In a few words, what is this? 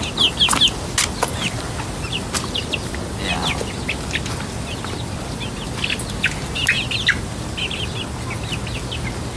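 chick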